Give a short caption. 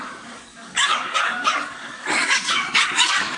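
Several puppies yipping and barking in quick, overlapping high-pitched calls, squabbling as they crowd around their food tray.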